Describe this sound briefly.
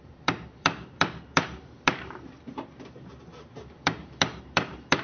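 Ball-peen hammer striking a steel hollow punch through a sheet of lubed felt on a wooden board, cutting out revolver wads.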